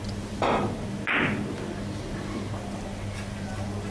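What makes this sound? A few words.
billiard balls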